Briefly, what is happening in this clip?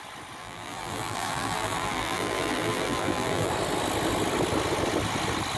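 Tractor diesel engines running under load as a Farmtrac 60 tows a mud-stuck Mahindra 575 DI tractor on a chain.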